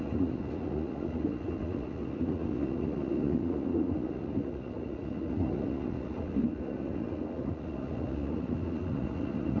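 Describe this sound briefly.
Passenger train running along the track, a steady rumble of wheels on rails heard from inside the rear of the train, with a faint steady high whine.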